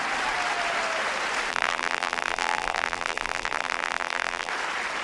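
Theatre audience applauding, a steady, even clapping that neither builds nor fades.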